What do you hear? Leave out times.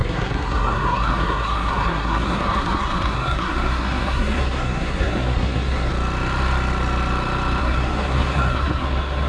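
Yamaha motorcycle engine running at riding speed, with wind noise on the handlebar-mounted microphone.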